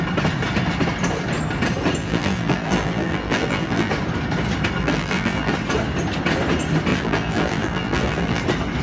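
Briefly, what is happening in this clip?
Railway tank wagons of a freight train rolling past close by, their wheels clacking steadily over the rail joints with a continuous rumble.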